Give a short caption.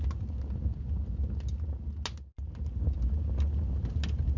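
Wood fire crackling: irregular sharp pops and snaps over a steady low rumble.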